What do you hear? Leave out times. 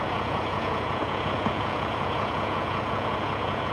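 Diesel engine of a Peterbilt roll-off truck running steadily.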